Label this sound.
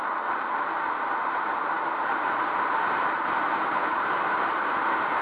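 wind noise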